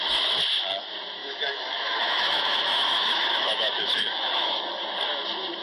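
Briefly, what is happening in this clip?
A loud, steady radio-style hiss with muffled, indistinct voices in it, as heard over a police wireless microphone transmission.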